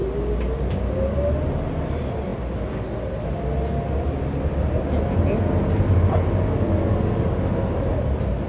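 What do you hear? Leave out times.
Interior of a New Flyer XD60 diesel articulated bus under way.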